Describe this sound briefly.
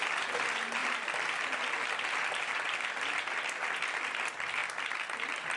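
Audience applauding steadily, a dense crackle of many hands clapping, right after a sung verse.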